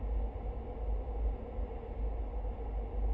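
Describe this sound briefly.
Steady road and engine noise of a vehicle cruising on a highway, heard from inside the cab, dominated by a low rumble.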